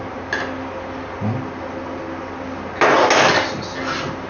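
Metal hard-drive trays and adapter handled and set down on a wooden table: a light click and a soft knock, then two sharp metallic clacks about three seconds in.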